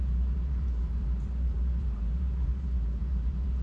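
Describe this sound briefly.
Steady low hum and rumble of aquarium equipment, the filter and air pump running, with the tank's aeration bubbling.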